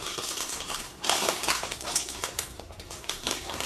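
Small plastic zip bags of diamond-painting drills crinkling as they are handled and sorted, starting just after the beginning and growing louder about a second in.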